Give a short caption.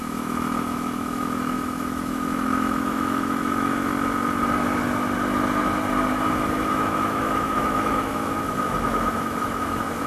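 Yamaha M-Slaz motorcycle's single-cylinder engine running under way.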